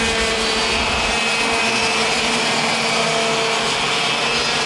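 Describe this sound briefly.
Racing kart two-stroke engines running at speed around the track, a steady engine drone with overtones and several karts' engines overlapping.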